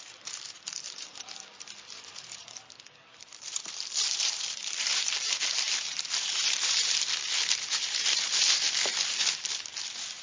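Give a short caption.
Bubble wrap and a thin plastic bag crinkling and rustling as they are handled and pulled off a camera lens.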